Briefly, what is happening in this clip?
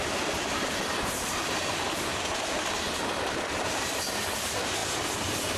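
Freight cars (tank cars and covered hoppers) rolling past at speed close by: the steady, loud noise of steel wheels running on the rails.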